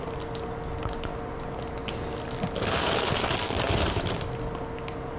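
Thin plastic produce bag of mung bean sprouts crinkling as it is handled and sprouts are pulled out, in one burst about two and a half seconds in that lasts a second and a half. Otherwise near silence with a few faint ticks.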